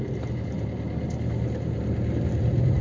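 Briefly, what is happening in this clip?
A car running on the move, heard from inside the cabin: a steady low engine and road rumble with a few faint clicks.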